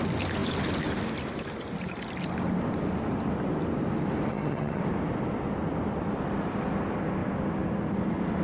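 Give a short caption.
River water trickling and lapping over wet pebbles and shingle at the water's edge, a steady wash with fine crackling.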